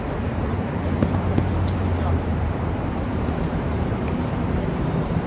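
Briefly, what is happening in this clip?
Steady rumble of traffic on an elevated highway, with a few sharp tennis racket strikes on the ball.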